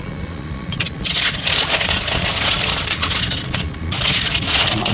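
A pile of sikad-sikad sea snail shells clattering against each other and the metal pan as a ladle stirs them. It starts about one and a half seconds in as a dense rattling clink.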